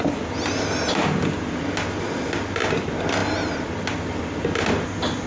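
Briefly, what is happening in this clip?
Irregular clicks and knocks of small metal clock parts and tools being handled on a workbench.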